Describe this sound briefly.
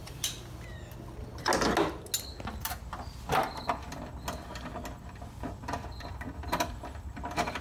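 Irregular clicks, clinks and knocks of hand tools and small metal parts, with a few longer rattling stretches, as a motorcycle's front fender and its brackets are unbolted and taken off.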